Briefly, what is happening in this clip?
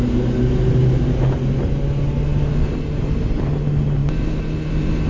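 Suzuki GSX-S1000F motorcycle's inline-four engine running steadily at cruising speed, with wind and road noise on the rider's microphone.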